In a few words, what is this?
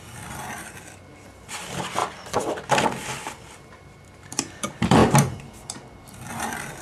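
punch board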